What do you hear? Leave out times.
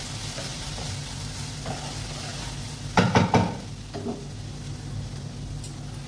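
Potatoes frying in oil in a kadai on a gas stove, sizzling while a spatula stirs them, with a few sharp knocks of utensils against the pan.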